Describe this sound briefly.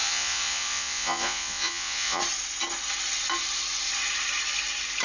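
Boneless chicken pieces sizzling in hot oil in a steel pan.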